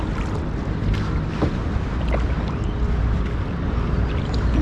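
A canoe being paddled: water splashing and dripping, with a few short clicks.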